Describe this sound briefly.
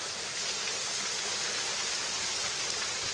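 Steady hiss of a heavy wintry shower falling on the roof and garden.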